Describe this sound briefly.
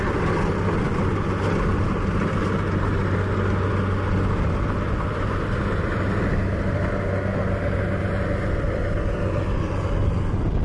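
Kubota DC70 combine harvester's diesel engine and threshing machinery running steadily, an even low drone.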